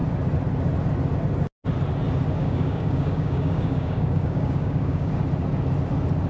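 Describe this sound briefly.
Steady low drone of a ship's diesel engine running at constant speed.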